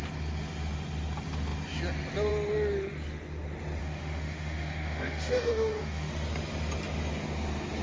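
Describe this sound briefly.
Diesel engine idling with a steady low throb; faint voice-like sounds come and go over it.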